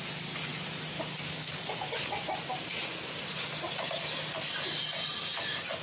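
Chickens clucking in short bursts, with faint clicks of metal parts being handled.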